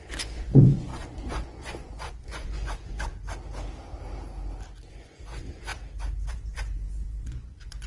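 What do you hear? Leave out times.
Light metallic clicks and scrapes of two steel nuts being threaded by hand onto a bolt and locked against each other.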